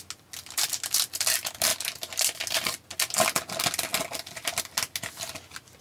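A 2018-19 SP Authentic hockey card pack being torn open, its foil wrapper crinkling and tearing in a quick run of crackles as the cards are slid out. The crackling stops about five and a half seconds in.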